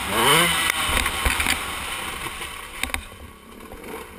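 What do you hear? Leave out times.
KTM 125 two-stroke motocross bike being ridden hard on a dirt track.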